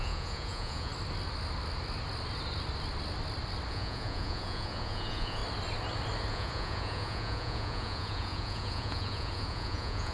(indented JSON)
{
  "title": "水上, 埔里鎮桃米里, Taiwan - In the woods",
  "date": "2016-04-19 06:08:00",
  "description": "In the woods, Traffic Sound, Bird sounds, Crowing sounds",
  "latitude": "23.94",
  "longitude": "120.92",
  "altitude": "542",
  "timezone": "Asia/Taipei"
}